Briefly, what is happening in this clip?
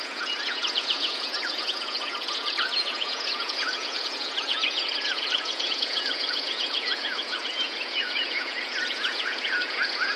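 Many small birds chirping and twittering in quick runs over a steady background hiss.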